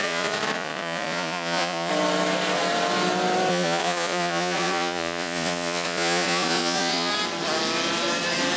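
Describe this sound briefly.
A pack of 50cc two-stroke racing moped engines running hard, several at once, their high-pitched whine rising and falling as the riders ease off and open the throttle through the corners.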